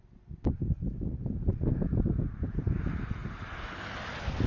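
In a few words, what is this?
wind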